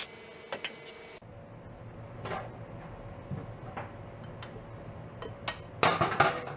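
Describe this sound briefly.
Hands and tools taking parts off a Honda TL250's cylinder head: irregular short scrapes, clicks and knocks of metal parts being handled.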